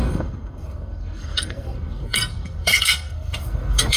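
Several sharp metallic clinks of a steel pipe wrench being fitted against the top nut of a bottle hydraulic jack, scattered at first and then a quick cluster near the end.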